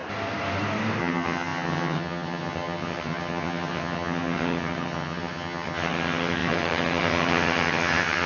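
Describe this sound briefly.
City street traffic: cars and trucks passing on the road, their engines rising and falling in pitch as they go by. The sound changes abruptly several times at cuts in the recording.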